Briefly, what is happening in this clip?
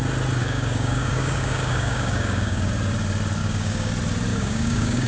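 ATV engine running under way on a muddy trail, its pitch rising and falling with the throttle.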